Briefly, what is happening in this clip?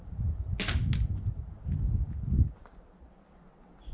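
Airsoft pistol shots, five sharp cracks.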